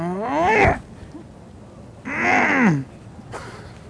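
A man's voice making two drawn-out wordless sounds: the first slides steeply upward in pitch, and the second, about a second later, rises and then falls.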